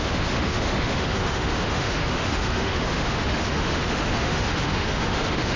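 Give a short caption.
Large waterfall rushing: a steady, unbroken noise of heavy white water pouring through a rocky gorge.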